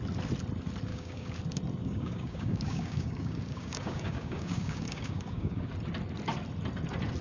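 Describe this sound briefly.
Wind rumbling on the microphone, with intermittent crinkling of a plastic bag being handled as fish are packed into it.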